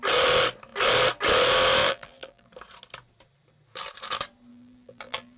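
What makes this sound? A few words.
sewing machine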